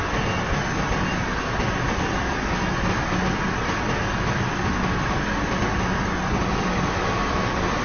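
Grove TM1500 truck crane's diesel engine running steadily, with a low hum.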